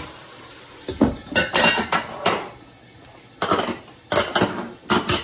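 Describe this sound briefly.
Metal kitchenware clinking: a stainless steel dome lid set onto a wok and a metal spatula knocked against the steel wok and a steel bowl.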